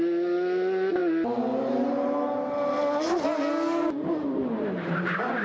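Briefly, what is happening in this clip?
Silver Car S2 prototype race car's engine at high revs, its pitch climbing through each gear and dropping sharply at shifts and under braking, heard over several cut-together passes.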